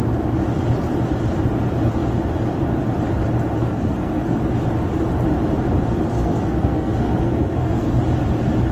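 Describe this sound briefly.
Steady cabin noise of a moving vehicle driving at road speed: an even low rumble of engine and tyres on the road.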